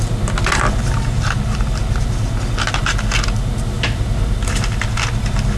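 Steady low background rumble, with scattered light clicks and scrapes over it.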